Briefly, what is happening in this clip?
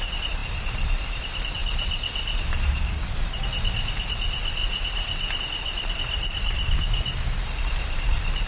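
Rainforest night ambience.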